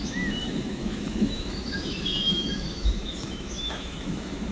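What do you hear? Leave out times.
Outdoor ambience with scattered short bird chirps over a steady background hiss and low hum.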